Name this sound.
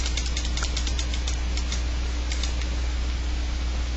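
computer clicks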